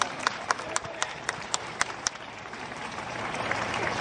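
Football supporters clapping in a steady rhythm, about four sharp claps a second, over general applause and crowd voices; the rhythmic claps stop a little over two seconds in while the looser applause goes on.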